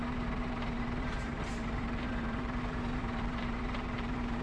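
Truck diesel engine running at low speed with a steady hum as the tractor unit creeps forward, pulling an extendable container trailer out towards its full length.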